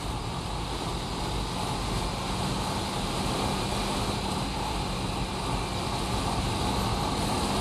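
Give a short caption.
Motor vehicle on the move in traffic: steady engine and road noise.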